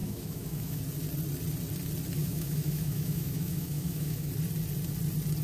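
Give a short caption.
Burgers sizzling on the grill over a steady low machine hum, with a few sharp clicks scattered through.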